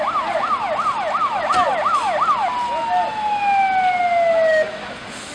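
Fire engine siren sounding loudly in a fast up-and-down yelp, about two to three sweeps a second. Partway through it switches to one long tone that slides down in pitch for about two seconds, then cuts off.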